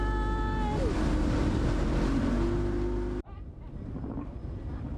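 Motorboat under way: a loud engine with wind and water noise, and a person's drawn-out, held call over it for the first three seconds. The sound cuts off sharply about three and a half seconds in, giving way to a quieter motorboat running.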